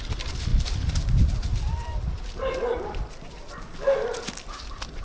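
Two short animal calls near the middle, each about half a second long.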